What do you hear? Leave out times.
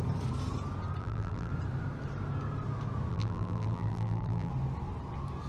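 An emergency vehicle's siren wailing.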